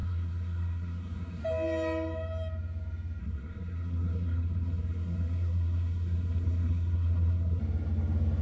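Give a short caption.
KiwiRail diesel locomotive hauling a log train into a level crossing, its low engine rumble growing steadily louder while the crossing bells ring.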